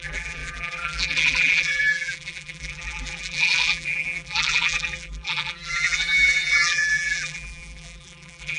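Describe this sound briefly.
A penned flock of goats and sheep bleating again and again, several animals calling over one another at different pitches with quavering cries.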